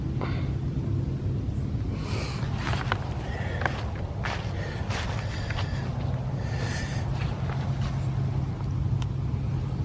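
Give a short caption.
Footsteps brushing and crunching through frosty grass and dry fallen leaves at an uneven pace, over a steady low rumble.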